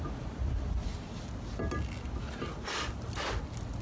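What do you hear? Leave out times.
Scattered metal clicks and light clinks as a Brembo brake caliper is handled and lifted against the brake rotor.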